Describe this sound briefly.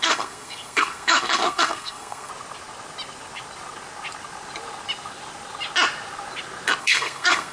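Vervet monkeys giving alarm calls, short sharp barks in quick clusters separated by pauses, raised at lions about 100 m away.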